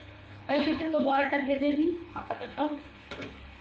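A voice speaking briefly for about two seconds, over a faint steady sizzle of battered vegetables frying in oil in a pan. A couple of sharp clicks come near the end.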